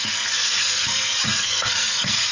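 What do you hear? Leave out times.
Salmon pieces sizzling steadily in butter in a nonstick frying pan.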